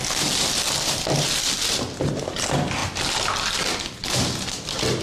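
Plastic shrink-wrap and the wrapper of a trading-card box crinkling and tearing as it is opened by hand, in irregular crackling bursts with a few sharp ticks.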